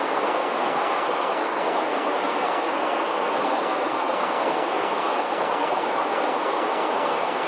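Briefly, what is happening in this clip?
River water spilling over a weir: a steady, even rushing.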